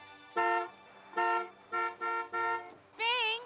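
Car horn honking four short blasts at one steady pitch, the last two close together. A voice calls out briefly near the end.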